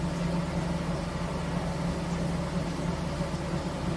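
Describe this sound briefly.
Car ferry's MWM diesel engine running steadily, a deep even drone with a strong low hum, heard through the wheelhouse.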